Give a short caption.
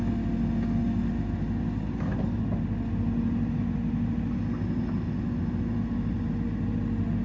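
JCB 4CX backhoe loader's diesel engine running steadily under load as the backhoe digs and swings.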